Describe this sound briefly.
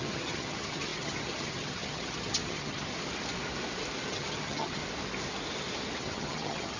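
Heavy rain falling on a street, pavement and grass: a steady hiss.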